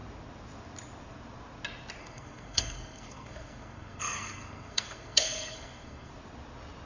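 Sharp metallic clicks and clinks of a socket and long breaker bar on the cylinder-head bolts of a VW 1.8 TSI engine, during the 90-degree angle-tightening of the head bolts. About half a dozen taps from about one and a half seconds in, the loudest near the end, ringing briefly.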